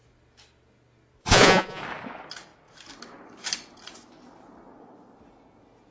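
A single rifle shot from a scoped bolt-action rifle with a carbon-fiber barrel, about a second in, with a ringing, echoing tail. A run of sharp metallic clicks and clacks follows over the next few seconds.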